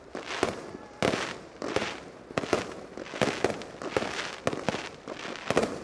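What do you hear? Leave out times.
Fireworks display.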